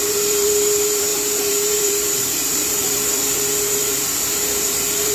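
Carpathian SMSA 110 semi-automatic horizontal band sawmill running, a steady whine over even machine noise.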